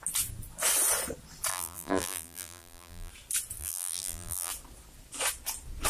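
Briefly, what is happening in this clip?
Close-miked eating: irregular crunchy bites and chewing, with sharp crackles and a few longer squishy smears, like fingers working rice and curry.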